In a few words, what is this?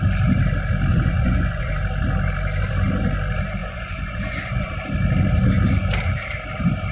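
backhoe loader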